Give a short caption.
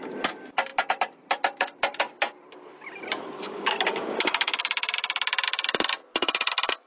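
Hammer blows on the steel panel of a truck cab: a string of sharp metal strikes.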